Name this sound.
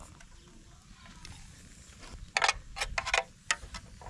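clatter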